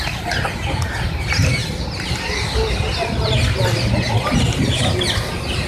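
Birds calling, many short calls overlapping, over a low background rumble.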